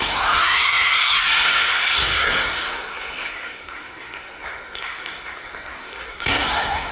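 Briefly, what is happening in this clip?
Kendo bout: sharp knocks of bamboo shinai strikes and stamping footwork on the wooden floor, with the fencers' kiai shouts.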